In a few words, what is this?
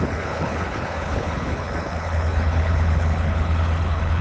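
motor grader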